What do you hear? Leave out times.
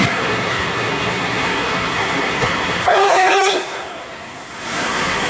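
A passenger train rushes past close by.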